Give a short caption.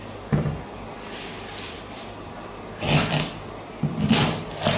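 An ear of corn in its husk and a kitchen knife handled on a wooden cutting board.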